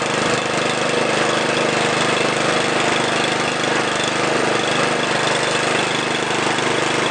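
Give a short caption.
Walk-behind brush hog's engine running steadily while the machine is pushed across grass.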